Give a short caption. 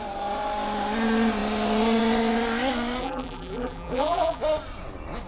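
Alpha .21 five-port nitro engine in an RC buggy running steadily up close.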